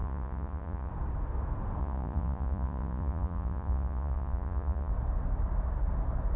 Saltwell Allotments, Gateshead, UK - Geese, Train
Recording on path between Saltwell Cemetery and Saltwell Allotments. Facing West and Team Valley Trading Estate. A1 in distance and East Coast Mainline near-by. Two formations of Geese, possibly Canadian Geese fly over. Recording includes sound of train travelling South on East Coast Mainline. Also sound of dog whining. Recorded on Sony PCM-M10.